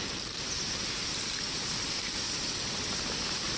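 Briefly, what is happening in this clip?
Steady hiss of falling water droplets, spray or rain.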